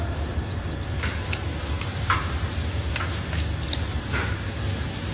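Thick ostrich eggshell being worked open by hand along a crack: scattered, irregular small clicks and cracks of the shell, over a steady low hum.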